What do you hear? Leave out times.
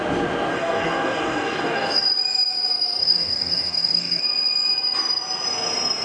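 Seoul Subway Line 5 train pulling into a station, its motor whine sliding down in pitch as it slows.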